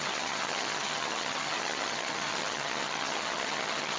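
Raw cashew size-grading machine running: a steady, loud rushing noise of nuts tumbling through its rotating drum sieve.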